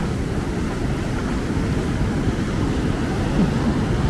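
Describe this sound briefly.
Heavy storm surf breaking and washing up the beach as a steady rush, with a low rumble of wind on the microphone.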